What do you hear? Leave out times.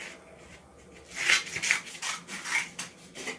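Scissors snipping through construction paper: a series of short, faint cuts, with the paper rustling as it is handled.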